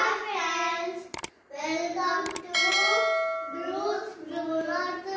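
Young children's voices singing a Tamil rhyme in short phrases. Sharp clicks come in between the phrases, and a bell-like ring sounds for about a second partway through.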